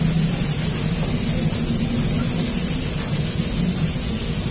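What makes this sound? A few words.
whine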